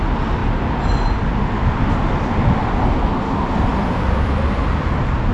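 Road traffic on a city street: cars passing, a steady noisy rumble.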